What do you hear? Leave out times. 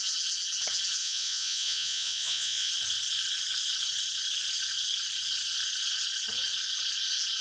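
Steady chorus of calling insects: a dense, high, rapidly pulsing trill.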